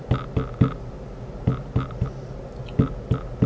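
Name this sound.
ink pad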